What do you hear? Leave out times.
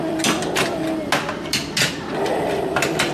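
Die-cast toy cars clicking and clacking, in irregular sharp knocks, as they are picked up, set down and knocked against each other on a play track.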